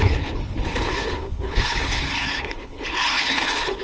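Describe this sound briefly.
A 4 mm scale P4 model wagon pushed by hand along hand-built nickel silver track and a turnout, its wheels rolling over the rails with a rasping sound in several short runs with brief pauses between them. It runs smoothly through the turnout without derailing.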